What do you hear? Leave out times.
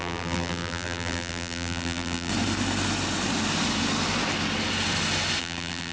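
Transit bus engine running with a low steady drone as the bus drives along a wet road, over a continuous hiss of tyres on wet pavement and spray that swells and fades several times.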